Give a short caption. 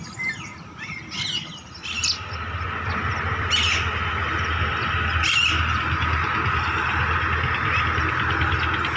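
Small birds chirping.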